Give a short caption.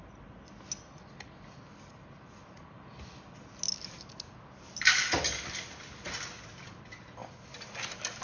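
Plastic model kit parts, sprues and the kit box being handled: irregular light clicks, rattles and rustling.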